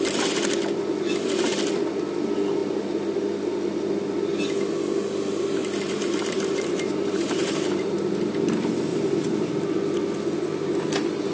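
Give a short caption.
Industrial lockstitch sewing machine sewing a zipper onto fabric. It stitches in several short runs over a steady motor hum.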